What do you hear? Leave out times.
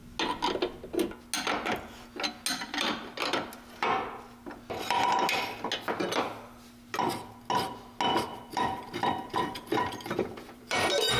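Hand wrench and socket ratchet working steel bolts on a boat's transom bracket: irregular metallic clicks and clinks, with runs of quick ratchet clicks as bolts are turned.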